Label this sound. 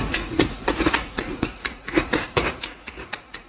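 clicks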